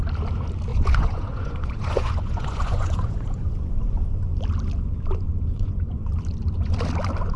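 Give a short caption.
Water splashing and sloshing in shallow water, with wind rumbling steadily on the microphone and scattered short splashes.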